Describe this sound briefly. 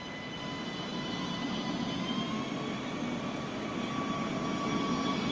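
Electric tram moving along the platform close by.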